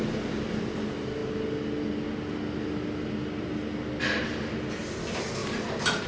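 Lift car running with a steady hum, then coming to a stop as its glass-panelled sliding doors open, with clicks and a clunk from the door mechanism near the end.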